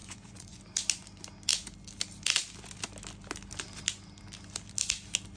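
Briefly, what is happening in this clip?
Thin clear plastic bag being pulled and peeled off a laptop by hand: irregular crinkling and tearing crackles that come in clusters, over a steady low hum.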